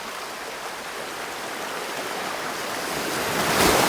Rue du Port Goret, Tréveneuc, France - AMB EXT JOUR vagues plage galets
Ambiance de vagues s'échouant sur une plage de galets. Enregistré avec un couple ORTF de Sennheiser MKH40 coiffés de Rycote Baby Ball Windjammer et une Sound Devices MixPre3.
21 April